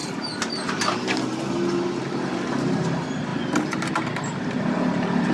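Small clicks and rustles of wires and spade connectors being handled, with one sharper click about three and a half seconds in, over a low steady drone.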